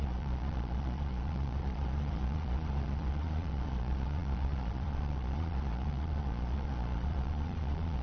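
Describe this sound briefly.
Cessna's single piston engine and propeller droning steadily, heard from inside the cockpit.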